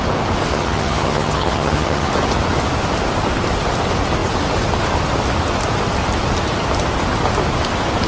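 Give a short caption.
Steady rain falling on forest trees: an even hiss with scattered sharp ticks of single drops.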